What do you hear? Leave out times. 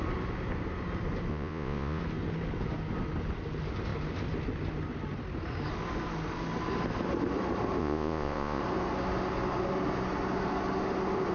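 Cat D5K crawler dozer's diesel engine running under load as it pushes dirt.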